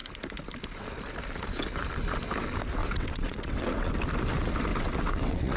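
Mountain bike descending a loose dirt trail: tyres crunching over loose dirt, with wind rushing over the on-board camera's microphone and growing louder as the bike picks up speed. Clusters of sharp rattling clicks from the bike come near the start and again about two and a half seconds in.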